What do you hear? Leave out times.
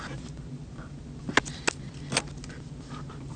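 Irregular small clicks, taps and light scrapes of fingers pressing and smoothing clear adhesive tape onto a graphics card's circuit board.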